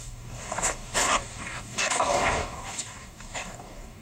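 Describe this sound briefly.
Chicken clucking in a few short, separate calls.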